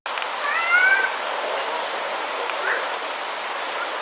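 A short animal call about a second in, rising then falling in pitch, over steady outdoor background noise. The audio cuts out for an instant just before it.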